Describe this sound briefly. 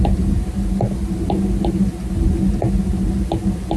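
An Apple Pencil's hard tip tapping and clicking on an iPad's glass screen in irregular, sharp clicks while painting.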